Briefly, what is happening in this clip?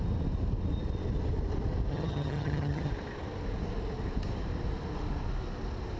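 Street traffic heard from a road bike moving through city streets: motor vehicles running, over a steady low rumble of wind on the microphone.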